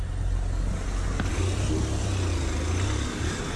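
Motorcycle engine running as the bike rolls slowly, with a brief click about a second in.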